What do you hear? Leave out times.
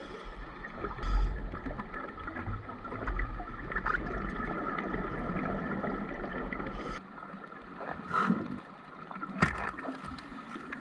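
Scuba breathing heard underwater: brief hisses of a regulator inhalation and gurgling exhaled bubbles over a steady underwater hum.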